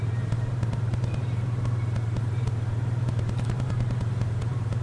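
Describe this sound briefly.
A steady low hum, like background room tone.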